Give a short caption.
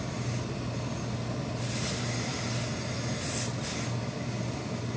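Industrial steam iron pressing wool suit trousers, releasing steam in several short hisses over a steady low machine hum.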